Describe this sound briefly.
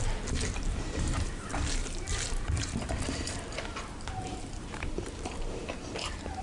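Close-up eating sounds: wet chewing and lip smacking, with fingers squishing rice and curry gravy together, full of irregular sticky clicks.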